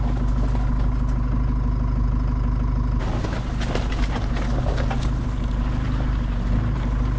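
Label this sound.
truck engine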